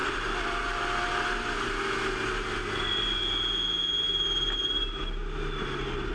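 Onboard sound of a Formula Mazda open-wheel race car running at a moderate, easy pace: wind rushing past the open cockpit over the rotary engine, whose pitch sags slowly as the car rolls along.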